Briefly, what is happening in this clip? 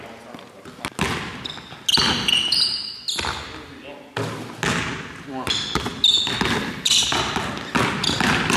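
A basketball being dribbled on a hardwood gym floor, with repeated sharp bounces that echo in the hall. Short high sneaker squeaks sound in between.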